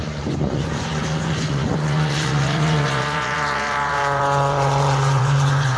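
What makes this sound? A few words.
propeller airplane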